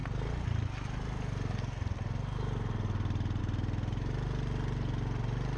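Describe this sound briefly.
Motorcycle engine running steadily at low speed.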